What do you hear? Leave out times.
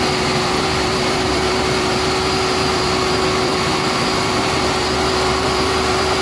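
Ninja food processor motor running steadily with a constant whine, puréeing a chimichurri of herbs, garlic and onion.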